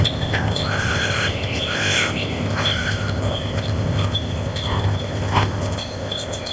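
Wind chime tinkling: short, high ringing notes recurring every half second to a second, over a steady low hum.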